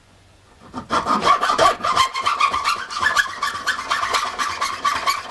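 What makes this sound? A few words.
hacksaw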